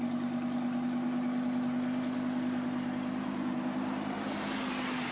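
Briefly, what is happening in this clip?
Audi R8's V10 engine idling steadily as the car crawls along.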